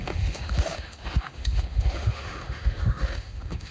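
Irregular low thumps and bumps with faint rustling: plastic containers and a mesh insect cage being handled on a table.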